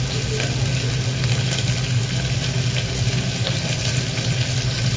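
Sliced onions frying in hot oil in an aluminium pressure cooker pan: a steady sizzling hiss with fine crackles as they sauté down, the onion stage of a mutton curry base.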